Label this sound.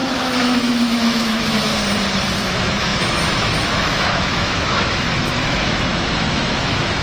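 fire engine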